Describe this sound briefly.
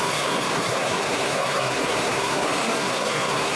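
Stream rushing over rocks and small cascades.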